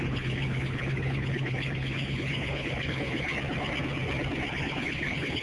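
Worn Chevrolet 305 small-block V8 with a roller camshaft, running steadily with no revving, heard close at the open engine bay.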